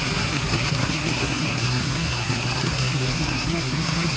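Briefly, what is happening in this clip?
Hexacopter's electric motors and propellers running with a steady hum and a high whine.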